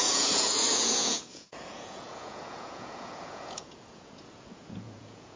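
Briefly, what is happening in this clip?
A person blowing a long breath of air into a latex balloon.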